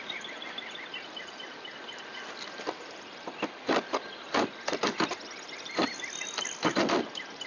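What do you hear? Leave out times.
Tape being peeled off the front roof seam of an RV's cab-over bunk: irregular crackling rips and sharp clicks, coming in short runs, some of them quick rattling strings.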